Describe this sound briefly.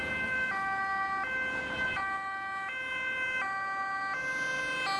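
Ambulance's two-tone siren alternating between a high and a low pitch.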